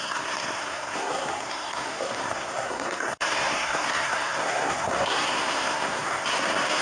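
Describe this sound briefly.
Table tennis balls clicking off bats and the table, many quick ticks over the steady hubbub of a busy sports hall.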